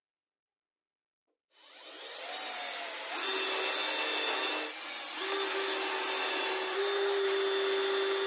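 Cordless drill running steadily as it bores into the edge of laminated chipboard, starting about two seconds in, its motor pitch stepping up twice. It stops near the end, followed by two short bursts.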